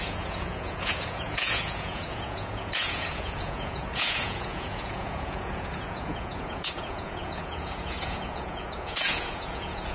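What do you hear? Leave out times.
Machete chopping through brush and branches.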